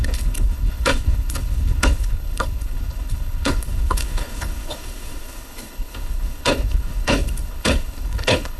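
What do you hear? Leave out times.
Kitchen knife chopping through a spiny lobster's shell onto a wooden cutting board.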